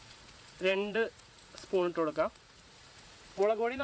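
A person speaking in short phrases, with a steady hiss underneath between the words.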